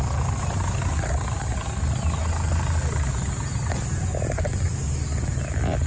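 Wind buffeting the microphone: a steady, uneven low rumble over faint open-air background noise.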